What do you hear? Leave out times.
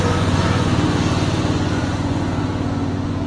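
21-horsepower small engine of a motorized couch running, its pitch stepping up and down several times with the throttle as the couch pulls away.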